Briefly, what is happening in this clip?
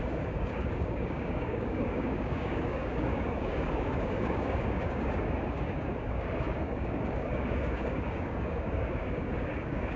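CTA Pink Line 'L' train running at speed, heard from inside the passenger car: a steady rolling noise of wheels on rail.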